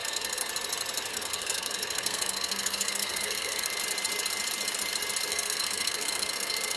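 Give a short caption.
KitchenAid ProLine stand mixer running with its wire whip beating egg whites into meringue foam: a steady whir with a thin motor whine.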